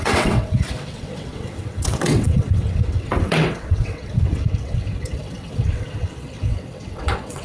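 Cotton shirt cloth rustling and swishing as it is spread out and handled on a cutting table, in several short bursts, the loudest and sharpest a little before three and a half seconds in.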